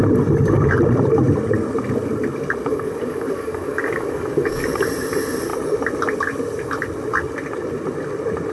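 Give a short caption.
Scuba regulator exhalations heard underwater through a camera housing.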